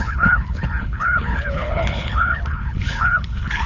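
Geese honking: many short, high calls overlapping and repeating several times a second, over a steady low rumble.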